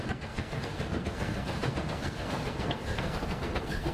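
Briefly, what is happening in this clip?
Steam locomotive working hard as it approaches.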